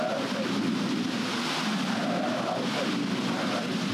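Steady rushing of water from a turning water wheel and a flowing river.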